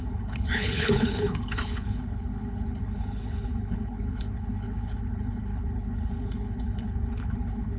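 Small diecast toy tow truck being handled: a brief rustle and one sharp click about half a second in as it is picked up, then faint scattered clicks of its parts under the fingers, over a steady low hum.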